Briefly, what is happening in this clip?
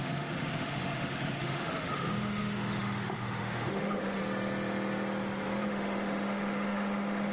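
Yamaha R1's inline-four engine running on a chassis dyno.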